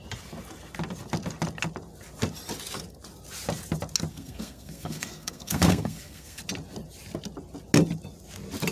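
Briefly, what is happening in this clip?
A wrench and the steel wiper linkage arms of a 2006 Chevy Cobalt wiper motor assembly clinking and knocking as the transmission arm is unbolted from the motor's crank and pulled free. The metal clicks and clanks are irregular, with a handful of louder knocks.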